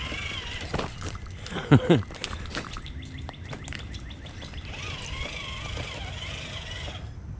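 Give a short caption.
Traxxas TRX-4 RC crawler's electric motor and gear drivetrain whining as it crawls over rocks on Traxx tracks, the pitch rising and falling with the throttle.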